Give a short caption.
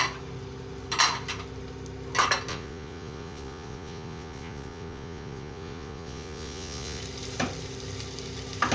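Raisins being roasted in a steel kadai on a gas stove.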